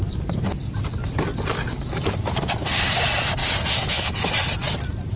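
Cardboard packaging box being handled and slid open: cardboard rubbing and scraping, loudest for a couple of seconds past the middle, with scattered light clicks and a sharp click at the very end.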